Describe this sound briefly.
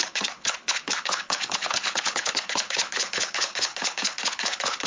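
Clicks and knocks from a plastic yogurt carton and its lid being handled.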